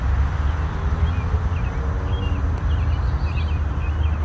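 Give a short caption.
Outdoor summer ambience: a steady low rumble.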